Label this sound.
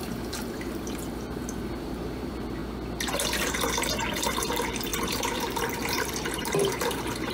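pouring water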